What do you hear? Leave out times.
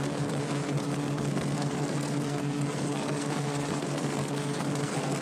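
Gyroplane's engine and propeller running steadily in cruise flight, a constant droning hum under strong wind rush in the open cockpit.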